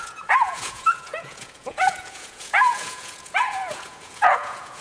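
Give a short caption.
Tree dogs barking treed at a cat up a tree.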